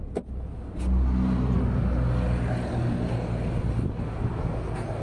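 A motor vehicle engine running. It comes in loud about half a second in and then holds a low, steady note, after a few light clicks at the start.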